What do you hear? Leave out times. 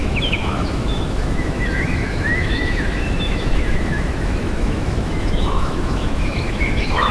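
Several birds singing: a dense, continuous tangle of quick high chirps and trills, with now and then a lower note sliding downward, over a faint steady outdoor hiss.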